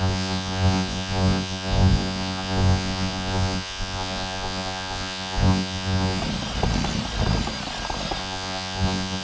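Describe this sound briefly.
Electric drill with a paddle mixer churning dry fishing groundbait and earth in a plastic bucket: a steady motor whine over an irregular churning of the mix.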